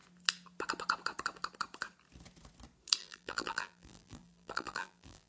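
Fingertips tapping and scratching on a table surface close to the microphone, in several short rapid flurries, over a faint steady hum.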